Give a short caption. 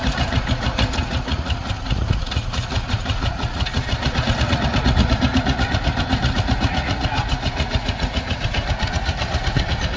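Single-cylinder diesel engine of a two-wheel walking tractor running under load as it pulls a trailer of rice sacks, with a fast, even beat of firing pulses throughout.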